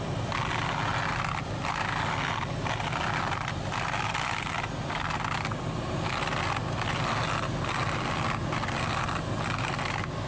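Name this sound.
RC car handling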